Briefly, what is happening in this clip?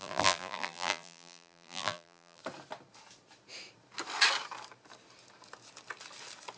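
Plastic packaging crinkling and rustling in irregular bursts as bagged accessories, a paper wrapper and a clear plastic tray are handled, with a few sharp clicks and knocks.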